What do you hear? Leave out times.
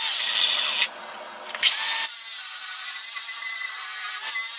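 Cordless angle grinder with a flap wheel sharpening the edge of a steel mower blade, in passes.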